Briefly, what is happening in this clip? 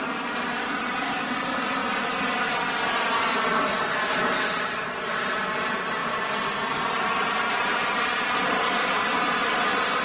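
Model jet turbine (ENJET E160) powering a radio-controlled J-10B jet in flight: a loud, steady jet roar whose tone sweeps slowly up and down as the plane turns and passes, dipping a little a few times.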